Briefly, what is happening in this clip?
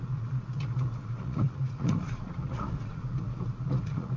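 A car driving slowly in city traffic: a steady engine hum and road noise that grow louder as the car gets moving.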